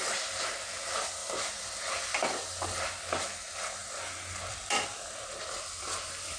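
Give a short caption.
A spinach, tomato and coriander mixture sizzling in a wok as it is stirred with a spatula.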